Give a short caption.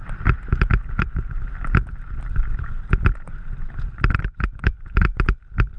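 Mountain bike rattling over a loose, rocky dirt trail: a dense, irregular run of clicks and knocks from the bike jolting on stones, under a steady hum.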